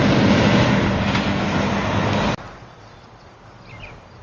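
A steady motor-vehicle engine hum with road noise that stops abruptly a little past halfway. Quiet outdoor air follows, with a few short, falling bird chirps near the end.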